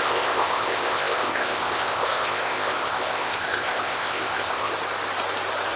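Shallow stream flowing over a pebble bed: a faint, steady rush of water.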